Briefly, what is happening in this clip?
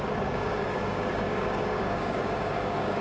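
A 2003 Honda Accord's 2.4-litre four-cylinder engine running steadily at idle, heard up close in the engine bay, with a freshly replaced alternator turning on it.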